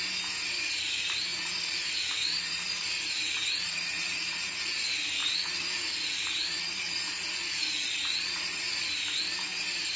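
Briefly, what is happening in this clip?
Small toy RC helicopter with coaxial rotors flying, its tiny electric motors giving a high whine that wavers up and down over and over.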